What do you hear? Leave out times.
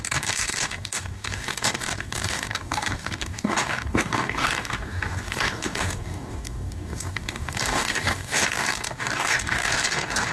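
Clear plastic bead bag crinkling and rustling in irregular spells as hands work it open.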